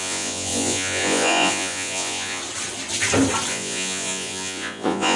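Green chillies dropped by hand into a small stainless-steel bowl of mustard and cumin seeds: a few light clinks against the steel over a steady background hiss. A quick run of clinks comes near the end, then the sound cuts off suddenly.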